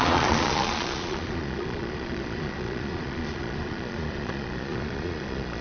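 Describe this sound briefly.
Steady hum and rushing noise of kitchen machinery.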